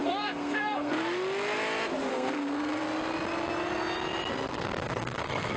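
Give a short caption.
A Whipple-supercharged 2003–04 Mustang SVT Cobra V8 accelerating hard at full throttle in highway roll races, its engine note climbing steadily in pitch and dropping back at each upshift, over several runs cut together.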